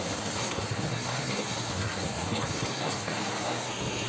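Water running and trickling steadily, with many small gurgles and splashes.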